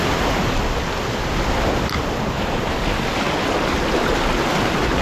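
Sea surf washing against a rock ledge below, a steady wash of water noise, with one brief sharp click about one and a half seconds in.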